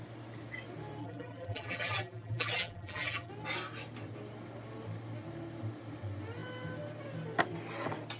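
Spatula scraping a cast-iron skillet: a few short rasping strokes, then a sharp clink of metal on the pan and more scraping near the end.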